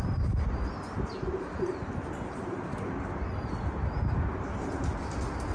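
Domestic pigeons cooing, with several short faint high chirps of small birds over a steady low background.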